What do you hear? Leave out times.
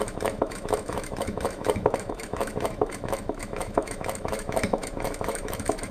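Household sewing machine running steadily, stitching an appliqué outline. The needle makes a fast, even clatter over a steady high whine.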